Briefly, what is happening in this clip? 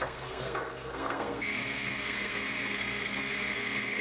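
Electric stand mixer running steadily, beating butter-cake batter, with a steady high whine over its motor hum.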